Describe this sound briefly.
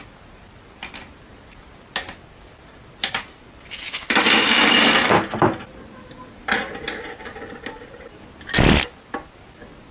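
Hard 3D-printed PLA plastic parts handled on a wooden table: scattered clicks and knocks as barrel staves and discs are set down and fitted into a round base.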